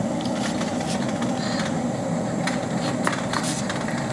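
Home orange-blossom-water still boiling over a gas burner: a steady low rumbling hiss with a few faint ticks, while distillation is underway.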